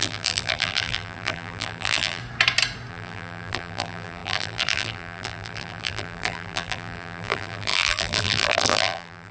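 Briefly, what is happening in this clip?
Irregular metal clicks, clinks and scrapes of screwdrivers prying at the snap ring that retains the center support inside a Toyota AB60E automatic transmission case.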